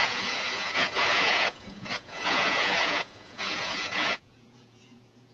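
Rubbing, scraping noise picked up by a remote call participant's open microphone, coming in about four bursts of up to two seconds each. It cuts off suddenly about four seconds in, when that microphone is muted.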